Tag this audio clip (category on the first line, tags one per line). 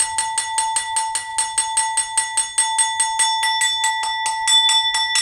Sound effects > Other
Rode
indoor
individual
single
XY
stemware
clinging
NT5
person
cling
wine-glass
glass
solo-crowd
applause
Tascam
FR-AV2